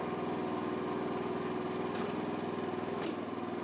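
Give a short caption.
Small gasoline engine of a Harbor Freight ride-on trencher running steadily at about 2,400 rpm, driving its hydraulic pump while the boom cylinders are worked; its note shifts slightly as the hydraulics take load.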